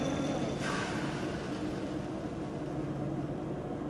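Bourgault 7000 series air seeder's hydraulically driven metering system starting up and running steadily for a calibration run, a steady mechanical hum, with a brief hiss for about the first second as the hydraulic oil is diverted to the meters.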